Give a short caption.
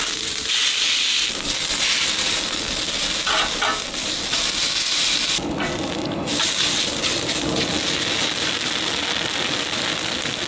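Skewers sizzling in oil on a hot flat steel griddle, with a metal spatula scraping and knocking on the plate now and then.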